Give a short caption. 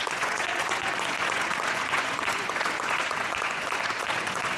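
A crowd applauding steadily, a dense patter of hand claps with single sharp, close claps standing out.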